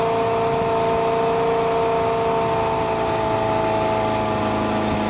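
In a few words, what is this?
boat engine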